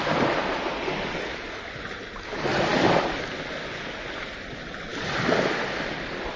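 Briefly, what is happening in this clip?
Sea waves breaking and washing onto the shore.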